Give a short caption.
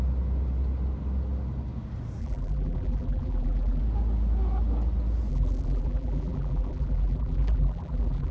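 Scania S500 truck on the move.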